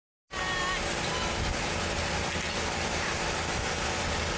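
Outdoor city ambience starting about half a second in: a steady low rumble, with people talking faintly and a few brief clicks.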